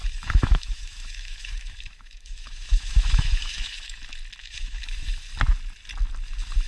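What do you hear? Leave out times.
Hiker walking over loose rock in the dark with a trekking pole: a few sharp knocks of the pole or boots on stone.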